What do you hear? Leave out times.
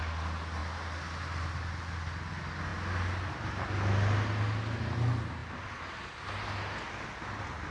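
Scania 580 truck's V8 diesel engine pulling away hard.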